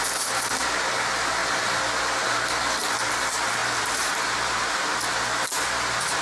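Steady low hum and hiss of room noise, with a few faint clicks and rustles as a foam tombstone is handled, and one sharper click about five and a half seconds in.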